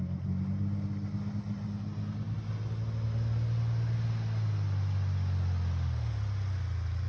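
Ford Ranger pickup's engine running steadily under load as the truck wades through deep water, breathing through a homemade PVC snorkel, with water sloshing around it. The engine note changes about five and a half seconds in as the truck climbs out onto the bank.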